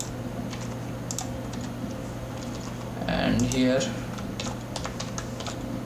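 Computer keyboard keys tapped in short, scattered runs while code is typed, over a low steady hum.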